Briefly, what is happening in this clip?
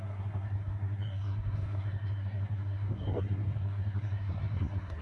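Distant Union Pacific diesel locomotives on an approaching grain train, heard as a steady low drone.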